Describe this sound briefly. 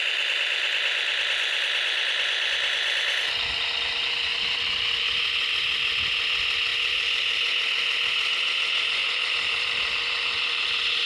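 Radio-controlled scale construction models running: a steady, high, buzzing engine-like drone and motor whine with little low end.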